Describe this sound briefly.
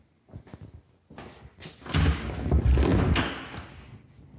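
An interior door being opened and closed, with handling noise.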